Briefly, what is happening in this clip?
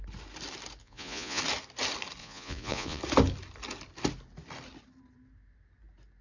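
White tissue paper crinkling and rustling as it is pulled back inside a cardboard shoebox.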